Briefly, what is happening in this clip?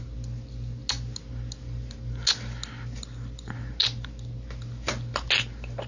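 Computer keyboard being typed on in irregular runs of key clicks, over a steady low hum.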